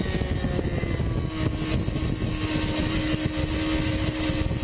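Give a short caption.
Yamaha YZF-R6's inline-four engine running hard at speed, its revs rising and falling as the bike accelerates and brakes through corners. Heavy wind rush on the microphone runs underneath.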